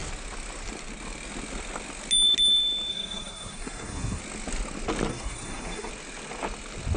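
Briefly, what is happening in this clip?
Electric mountain bike rolling fast down a dirt and rock trail: steady wind and tyre noise with scattered knocks and rattles from the bike.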